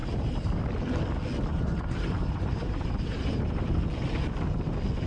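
Wind buffeting the microphone of a bike-mounted action camera as a mountain bike rolls fast down a dirt trail, a steady low rush mixed with tyre rumble over the dirt.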